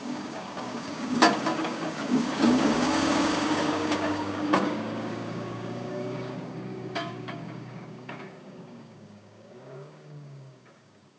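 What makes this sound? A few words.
vehicle engine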